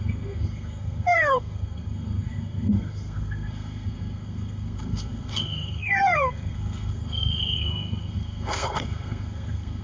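Two short animal calls about five seconds apart, each a quick cry that slides down in pitch, over a steady low background hum. A brief higher whistled note follows, then a single sharp click near the end.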